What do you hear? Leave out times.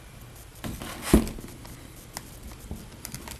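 Clear plastic blister tray of a boxed action figure being handled and lifted.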